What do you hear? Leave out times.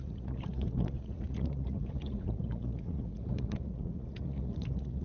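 Sea water lapping and sloshing against the side of a small outrigger boat, with wind rumbling on the microphone. Scattered small splashes and drips come from sea grapes being pulled up out of the water by hand.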